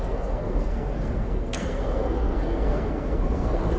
Waiting in the station for the Metro train to arrive, and then the train arriving. You can hear the nice sounds of people in the space, and the acoustics of the station, and the sounds of trains arriving on more distant platforms. The recording was made with on-board EDIROL R09 microphones.